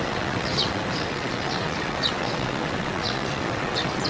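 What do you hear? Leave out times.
Small birds chirping.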